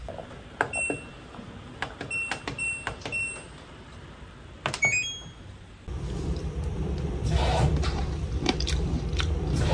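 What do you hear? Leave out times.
Control-panel beeps of an LG front-loading washing machine: several short, high beeps as buttons are pressed.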